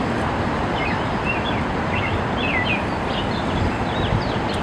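Steady wind noise outdoors with short, high chirping bird calls scattered throughout.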